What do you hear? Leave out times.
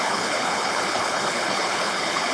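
Small mountain headwater stream rushing over boulders and little cascades.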